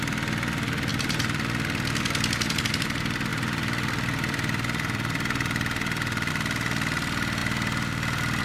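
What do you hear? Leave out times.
Single-cylinder diesel engine of a two-wheel walking tractor running steadily under load, hauling a loaded trailer through mud.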